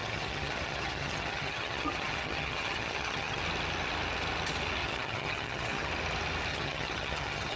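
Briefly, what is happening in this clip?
Steam donkey engine working with a steady hiss of steam.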